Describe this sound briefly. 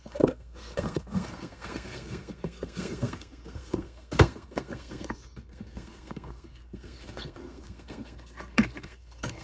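Cardboard shipping box being cut open and unpacked by hand: scattered knocks, scrapes and rustling of cardboard.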